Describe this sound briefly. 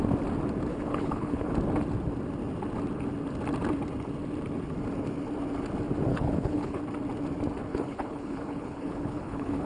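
Mountain bike riding down a dirt singletrack: wind buffeting the microphone, tyres rolling over dirt and the bike rattling over bumps.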